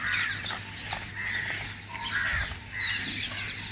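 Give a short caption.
Many birds calling at once, house crows cawing among them: a dense stream of short overlapping calls over a low steady hum.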